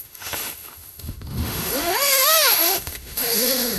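A zipper being pulled in two long strokes, its buzz rising and falling in pitch with the speed of the pull; the second stroke is shorter and lower.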